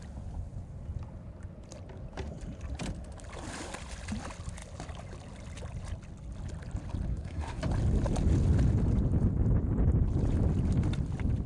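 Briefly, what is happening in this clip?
Water sloshing as a hooked channel catfish is netted beside a boat.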